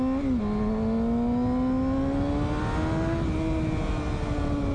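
Kawasaki sport bike engine heard from the rider's seat with wind rush on the microphone: the engine note climbs under acceleration, drops quickly at an upshift about half a second in, climbs again, then falls slowly from about three and a half seconds as the bike eases off.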